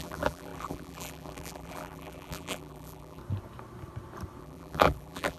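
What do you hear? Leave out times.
Fingers handling and adjusting a phone camera at close range: scattered soft taps, rubs and scrapes on the device.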